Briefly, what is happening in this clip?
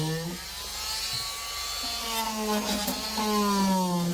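A variable-speed oscillating multi-tool with a flexible scraper blade, stripping old rubber sound-deadening coating off a car's floor. Its buzzing hum sags in pitch and recovers as the blade is pushed into the coating. It stops briefly several times between passes.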